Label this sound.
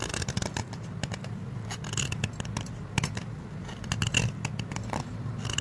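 chalk scraping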